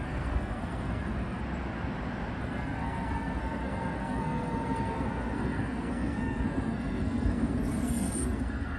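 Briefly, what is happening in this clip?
A Tatra tram running on the track with a steady low rumble.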